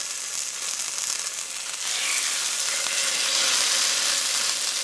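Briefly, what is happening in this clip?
Two seasoned chicken breasts sizzling in hot rapeseed oil in a frying pan.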